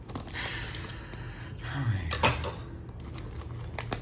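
Scissors clicking and plastic shrink wrap rustling as the wrap is cut off a small cardboard box, with a sharper click about two and a half seconds in.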